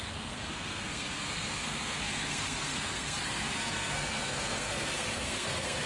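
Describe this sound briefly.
A steady mechanical rumble with a low hum, growing gradually louder.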